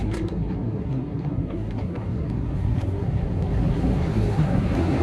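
A motor vehicle engine running steadily with a low rumble, with a few light clicks over it.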